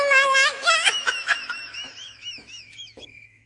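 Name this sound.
cricket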